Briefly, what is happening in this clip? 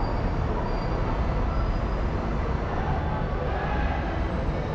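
Busy city street traffic: double-decker buses and cars passing, a steady low rumble throughout, with indistinct voices of passersby mixed in.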